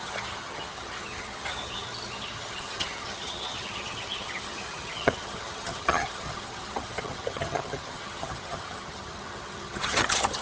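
Honeybees buzzing around an opened wooden hive, with a few sharp clicks as hive parts are handled, and a louder stretch of scraping and rustling near the end.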